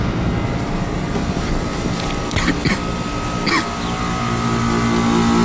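Outdoor heat-pump units running in heat mode: a steady compressor and fan hum with several held tones, and three sharp knocks a little before the middle. Toward the end the hum grows louder, with a wavering, pulsing tone, from a unit whose motor is taken to be stuck.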